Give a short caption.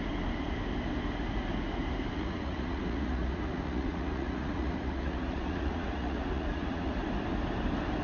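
ScotRail Class 380 electric multiple unit running toward the station, its rumble growing louder as it nears.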